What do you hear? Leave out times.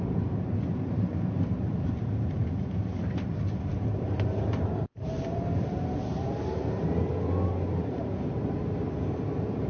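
Car engine and road noise heard from inside a moving car, a steady low rumble.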